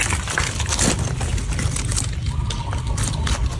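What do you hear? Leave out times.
Dry fallen leaves crackling and rustling in irregular bursts as rabbits move about in them.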